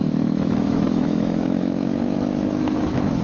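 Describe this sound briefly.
Royal Enfield Thunderbird's single-cylinder engine under way at speed, its note climbing slowly with the revs and dropping back at each gear change.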